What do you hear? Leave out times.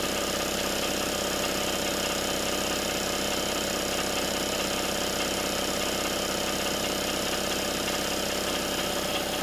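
1993 Craftsman 5 HP, 240 V air compressor running steadily, its electric motor driving the oil-lubricated piston pump under sustained load to keep the tank charged while air is drawn off.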